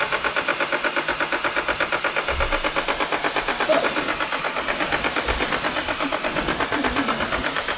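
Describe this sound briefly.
SilverCrest steam mop running on its maximum setting over carpet: a rapid, even pulsing of its water pump with a steady hiss of steam.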